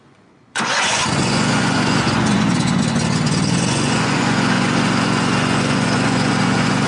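Cub Cadet GT2544 garden tractor's V-twin engine starting about half a second in. Its speed dips briefly and recovers, then it runs steadily.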